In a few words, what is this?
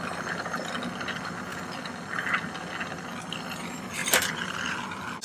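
torch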